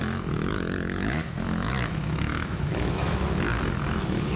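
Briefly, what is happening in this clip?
Dirt bike engines running close by, their pitch rising and falling as riders throttle on and off through a tight wooded trail section, one bike after another with no break.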